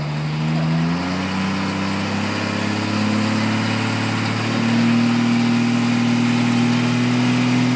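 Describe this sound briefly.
A 6.7L Cummins inline-six turbo-diesel drag truck runs loud at the line.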